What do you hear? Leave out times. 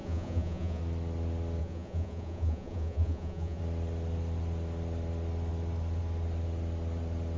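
Propeller plane engine running at a steady, even pitch.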